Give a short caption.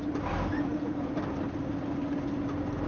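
Old bus's engine running, heard from inside the crowded passenger cabin: a steady drone with road noise and a constant hum.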